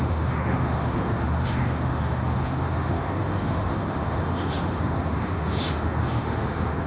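Steady rushing outdoor background noise with a low rumble, with a few faint, short bird chirps about one and a half, four and a half and five and a half seconds in.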